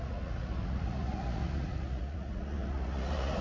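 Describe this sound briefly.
Street traffic at a bus stop.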